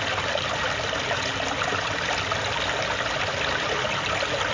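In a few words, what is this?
creek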